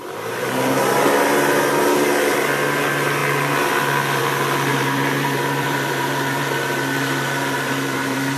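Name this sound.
pressure washer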